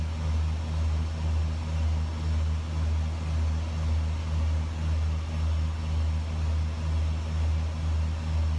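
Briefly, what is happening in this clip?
Turboprop airliner's engines and propellers heard inside the cockpit on final approach.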